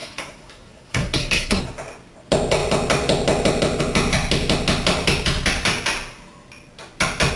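Ball peen hammer tapping a small chisel into the mortar joint around a glass block: a few scattered light taps, then a fast run of taps, roughly eight a second, for about four seconds, then a couple more near the end. The mortar is being chipped out to give the block room to expand when it is broken.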